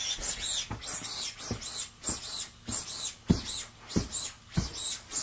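A steady run of short high-pitched squeaks, each with a soft thump, about one every half second, in step with footsteps on carpet.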